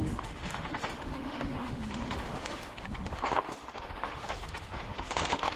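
Mountain bike descending a loose, rocky trail: tyres crunching over stones and the bike rattling with many short sharp knocks, over steady wind rush on the helmet-mounted microphone.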